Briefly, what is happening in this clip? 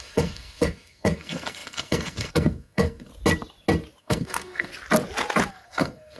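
Axe hewing a pine board by hand.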